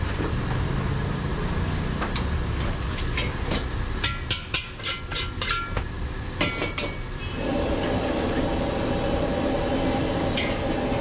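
Gas wok burner running steadily, with a run of sharp metal clanks and knocks, each ringing briefly, as a steel ladle strikes and scrapes a carbon-steel wok. About eight seconds in, a louder steady rushing noise sets in as the wok sits back on the flame.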